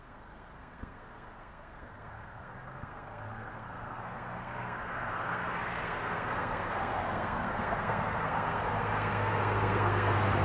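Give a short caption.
Road traffic going by.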